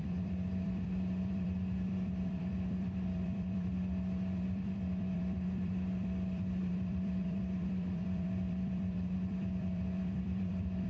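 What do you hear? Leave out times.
Embraer ERJ-135 regional jet's turbofan engines at taxi power, heard from inside the cabin: a loud, steady drone with a strong low hum and a fainter higher tone that pulses regularly.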